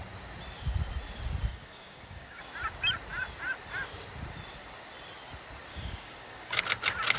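Geese honking: a loud run of calls begins about a second before the end, after a short series of fainter bird calls in the middle. A low, irregular rumble runs underneath.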